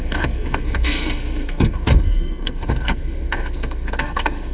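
Plastic dashboard trim cover of a 2015 Toyota Corolla being pried loose by hand, giving a string of sharp plastic clicks and knocks as its clips let go; the two loudest come about two seconds in.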